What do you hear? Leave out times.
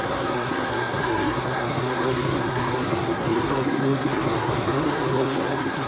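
Metal lathe running steadily, turning a test cut in steel with a chip-breaker tool bit.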